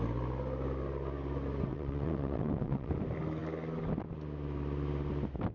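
A classic car's engine running as the car drives along: a steady drone whose pitch shifts a few times. Near the end the drone falls away to irregular buffeting of wind on the microphone.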